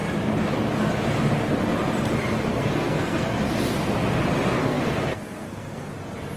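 Steady rumble of passing vehicles, cutting off suddenly about five and a half seconds in to a quieter, steady indoor hum.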